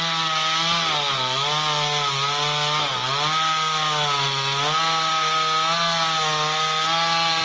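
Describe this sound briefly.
Two-stroke petrol chainsaw running at full throttle with its chain cutting through a mango tree trunk.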